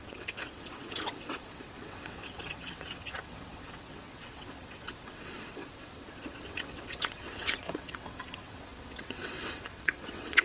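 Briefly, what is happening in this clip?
Close-up chewing of a mouthful of soft stir-fried black bolete mushroom: quiet wet mouth noises and lip smacks, with a few sharp clicks scattered through.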